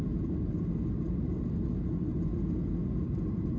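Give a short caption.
Boeing 737-800 cabin noise: a steady low rumble of its CFM56 jet engines and airflow, with a faint thin steady whine above it.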